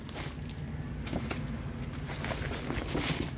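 Plastic wrapping crinkling and rustling in scattered short bursts as a plastic-bagged item is handled in a cardboard box, over a steady low hum.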